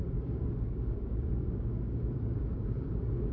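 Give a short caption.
A car's driving sound at cruising speed.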